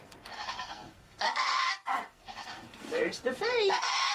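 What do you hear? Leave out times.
Nigerian Dwarf doe in hard labour, crying out over and over as she pushes.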